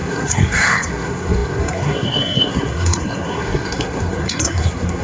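Salt water poured from a small steel bowl onto rice flour in a pot, with faint drips and trickling.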